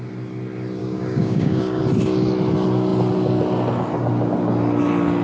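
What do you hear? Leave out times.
An engine passes by.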